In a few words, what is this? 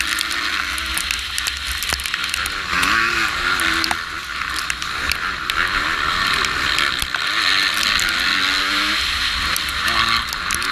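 dirt bike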